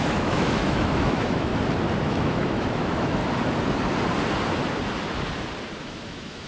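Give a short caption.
Sea waves breaking and washing up a sandy beach, with wind buffeting the microphone.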